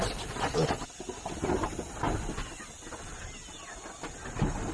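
Piglets squealing and grunting in short, irregular calls. Two sharp knocks come about two seconds in and again near the end.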